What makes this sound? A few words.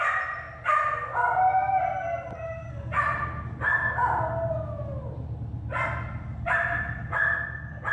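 puppy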